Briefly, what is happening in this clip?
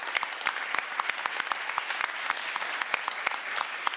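Audience applauding.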